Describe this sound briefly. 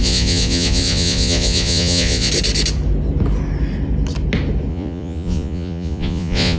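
Felt-tip marker scribbling back and forth on drawing paper to fill in a colour.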